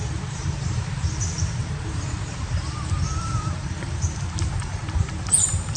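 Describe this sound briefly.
Outdoor ambience.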